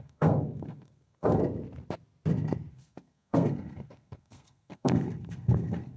Vent Crawling
A simulation of the noise someone might make crawling through a vent.
-ME Studios
Action, Clang, Crawl, Metal, Steps, Vent